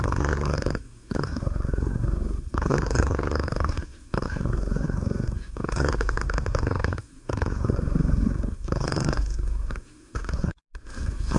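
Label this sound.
cat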